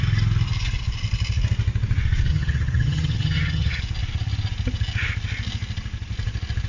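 Small quad bike's engine running as it rides off, a fast low putter that slowly fades as it moves away.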